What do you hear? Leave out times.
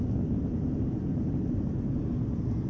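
Steady low-pitched cabin noise of an airliner in flight, heard from inside the cabin.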